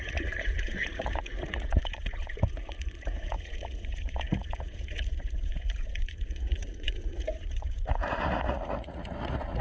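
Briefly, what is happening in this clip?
Water noise picked up by a snorkeler's underwater camera.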